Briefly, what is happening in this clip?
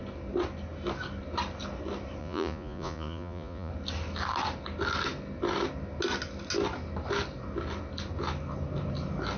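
A person biting and chewing crunchy raw lalap vegetables, starting with a bite of green chili: sharp crunches at irregular intervals between quieter chewing.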